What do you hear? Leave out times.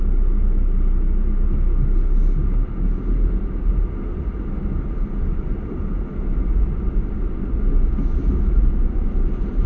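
Jeep crawling slowly over a boulder-strewn trail: a steady low engine and drivetrain rumble.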